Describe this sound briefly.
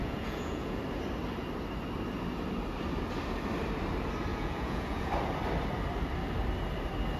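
R160 subway train running into the station: a steady rumble of steel wheels on rail, with high wheel squeal coming and going.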